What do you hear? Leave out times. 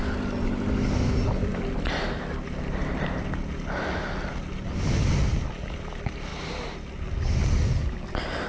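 Motorcycle engine running steadily on the move, with wind rushing over the microphone.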